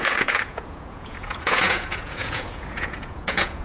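Skateboard clattering on a tarmac street as it is set down and stepped on. There is a quick run of hard knocks at the start, a louder clatter just under two seconds in, and a few more knocks near the end.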